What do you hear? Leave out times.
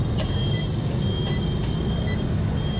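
Steady loud rumble of many motorbike engines and wind noise from riding along in a dense stream of scooters. Short, thin high beeps come and go over it.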